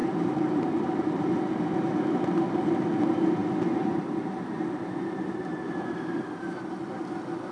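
Cabin noise inside a Boeing 747-400 rolling on the runway after landing: a steady rumble with a constant engine hum, which gets somewhat quieter about three and a half seconds in.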